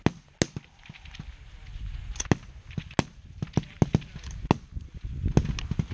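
Rifle shots going off one after another at uneven intervals along a high-power rifle firing line, about a dozen in all, some sharp and close and others fainter.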